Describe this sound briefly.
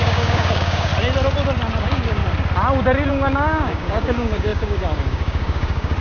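TVS Apache 160 motorcycle's single-cylinder engine running steadily at low revs.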